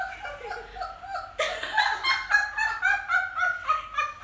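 Several women laughing together in quick, high-pitched repeated pulses, getting louder about one and a half seconds in.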